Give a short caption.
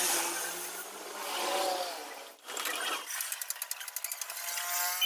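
A motor vehicle's engine passing in the background, its pitch rising and falling.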